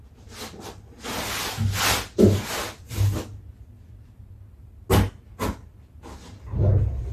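Cloth rustling and swishing as a lace tablecloth is spread and smoothed over a wooden table, then two short knocks about a second apart, and a softer rustle near the end.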